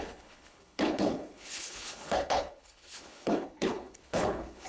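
Wooden knocks on a wooden workbench: about eight sharp taps and clunks, several in quick pairs, with a short scraping sound near the end.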